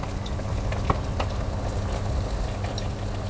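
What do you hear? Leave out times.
Steady bubbling and sizzling of pans cooking on the stove.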